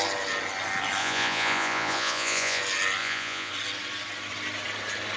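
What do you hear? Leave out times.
Grand Prix racing motorcycles passing one after another, their engines swelling and gliding up and down in pitch as they brake, change gear and accelerate through a corner.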